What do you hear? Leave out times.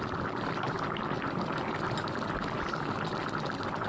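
Coconut-milk gulai of cassava leaves bubbling at a boil in the pot: a steady, dense crackle of bursting bubbles.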